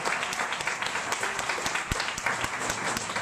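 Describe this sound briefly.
Audience applauding steadily.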